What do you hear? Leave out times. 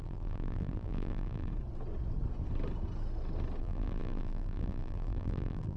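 Motorboat engine running steadily at trolling speed, mixed with water wash and wind buffeting the microphone.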